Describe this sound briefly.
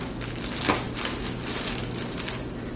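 Thin plastic packing material crinkling and crackling in irregular bursts as kittens pounce on it and tug at it.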